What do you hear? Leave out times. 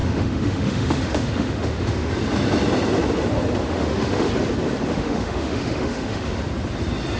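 Freight train rolling past close by.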